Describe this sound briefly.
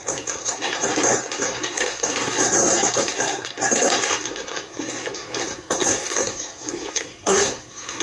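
A pit bull puppy eating dry kibble from a stainless steel bowl: irregular crunching and kibble rattling against the metal as a stick is pushed into the bowl.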